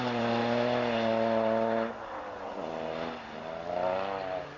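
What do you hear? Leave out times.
Rally car engines running hard. One car is loud and close.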